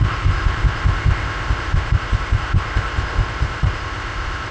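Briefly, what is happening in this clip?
Steady low electrical hum from the recording.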